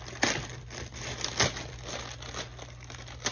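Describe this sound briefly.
Paper packaging crinkling and rustling as a parcel is unwrapped by hand.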